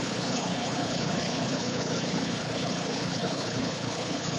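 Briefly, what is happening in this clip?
Riding lawn mower's small engine running steadily and loud as the mower drives through water, with water splashing and spraying around the front wheel.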